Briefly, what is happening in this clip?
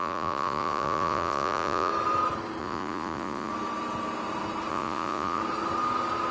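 Sur-Ron X electric dirt bike under way: a steady whine from its electric motor and belt primary drive, rising and falling in pitch as the speed changes, over wind and tyre noise.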